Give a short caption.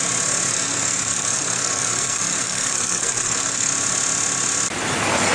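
Electrolux Mini Silent 3 kg washing machine running just after being switched on: a steady hum with fine tones.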